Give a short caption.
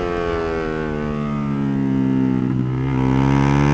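Yamaha R15's single-cylinder four-stroke engine running hard under the rider, heard from on board.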